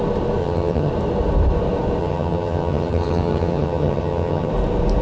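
Steady low fan hum from a solder fume extractor, with a few soft knocks and small clicks as tweezers work a desoldered mouse switch off the circuit board.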